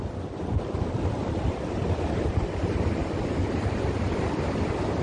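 Rushing water of a shallow, rocky mountain creek running over stones in rapids, a steady wash of noise.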